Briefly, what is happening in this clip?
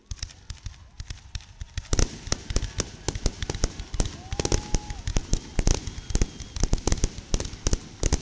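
Fireworks finale: a dense barrage of aerial shell bursts, bangs following one another in quick succession.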